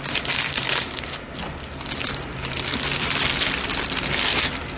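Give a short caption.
Clear plastic wrapping crinkling and rustling as it is untied and pulled off a cardboard pastry box, in irregular handfuls.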